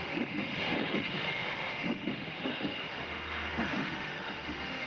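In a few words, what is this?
train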